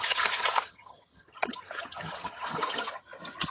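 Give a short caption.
Dogs splashing and moving through shallow, weedy pond water, in irregular bursts with short quiet gaps.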